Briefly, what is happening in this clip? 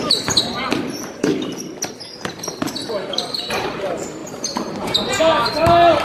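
Basketball being dribbled on a hardwood gym floor during play, a run of sharp bounces.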